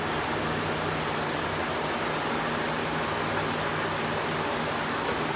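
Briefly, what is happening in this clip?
Steady low hum and hiss in the background.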